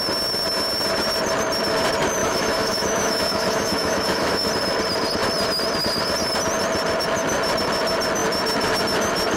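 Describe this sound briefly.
Fire-patrol rail vehicle running steadily along the track, its engine and running gear loud and close.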